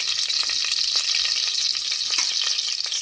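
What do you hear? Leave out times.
Ghee sizzling in hot oil in a stainless steel saucepan, a steady frying hiss.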